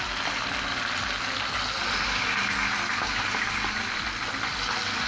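Hot oil sizzling steadily in a frying pan with small crackling pops, as whole fried tangra catfish are lifted out of it with a wooden spatula.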